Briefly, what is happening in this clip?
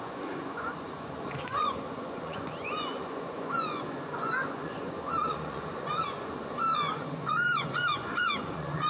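Geese honking.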